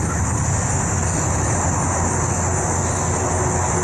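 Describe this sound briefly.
Turkeys calling off and on.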